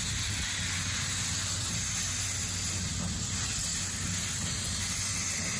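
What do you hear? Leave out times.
Steam hissing steadily from the open cylinder drain cocks of a JNR Class C11 steam tank locomotive as it creeps forward.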